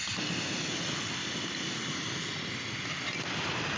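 Jetboil backpacking stove's canister gas burner running with a steady hiss. A sharp click comes at the start and a few light clicks come shortly before the end.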